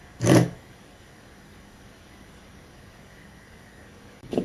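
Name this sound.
scraping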